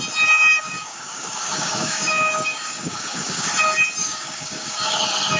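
CNC router spindle carving a relief pattern into a wooden board. A pitched whine breaks off and returns every second or so as the bit cuts, over a rough, noisy cutting sound.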